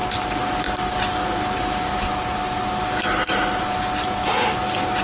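Computer mouse clicking a few times, sharp isolated clicks spread across the moment, over a faint steady whine and room hiss.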